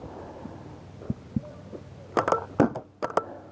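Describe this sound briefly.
Paintball markers firing in sharp pops.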